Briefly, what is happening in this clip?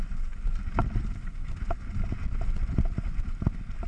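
Downhill mountain bike riding fast over a rough dirt trail: a steady heavy rumble of wind on the chest-mounted GoPro and tyres on the ground, with frequent clicks and knocks as the bike rattles over the bumps.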